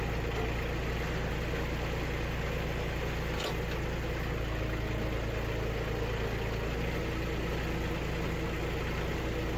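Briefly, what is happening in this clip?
Old New Holland tractor's engine running steadily, with a few sharp knocks along the way.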